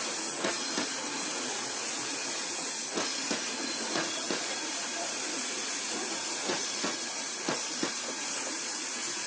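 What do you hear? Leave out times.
Passenger train running along the track: a steady rushing hiss of wheels and air, with frequent irregular clacks of the wheels over the rails.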